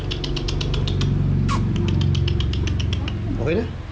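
Two rapid runs of phone camera shutter clicks, about ten a second, as photos are taken in bursts, over a steady low hum.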